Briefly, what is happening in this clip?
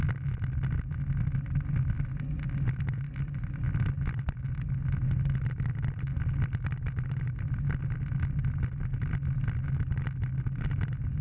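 Road bike rolling over village asphalt, heard through a bike-mounted camera: a steady low drone of wind and road rumble with constant small rattling ticks from vibration of the mount.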